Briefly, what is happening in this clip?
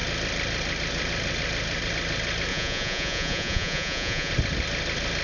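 Vauxhall Frontera 4x4 engine idling steadily.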